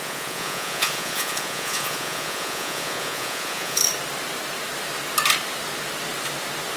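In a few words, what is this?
metal case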